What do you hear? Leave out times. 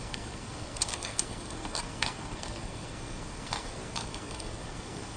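Small metal clicks and ticks from a wooden snap mousetrap's wire bar and spring as it is handled and set.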